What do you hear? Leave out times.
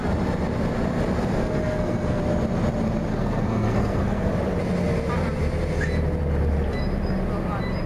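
Inside a moving Scania OmniCity single-deck bus: the engine and transmission run under a heavy low rumble, their pitch rising and falling as the bus pulls away and slows, with road noise beneath.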